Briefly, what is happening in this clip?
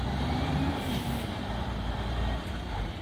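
Diesel engine of a sugarcane tractor-trailer truck pulling away under load.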